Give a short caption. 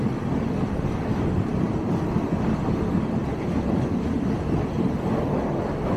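State Railway of Thailand diesel commuter train running, heard from on board: a steady, loud rumble of engine and wheels on the track.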